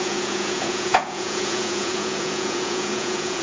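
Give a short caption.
A steady mechanical hum with a rushing noise, like a motor-driven fan running.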